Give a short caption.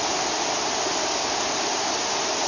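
Waterfall cascading down a rock face into a rocky river.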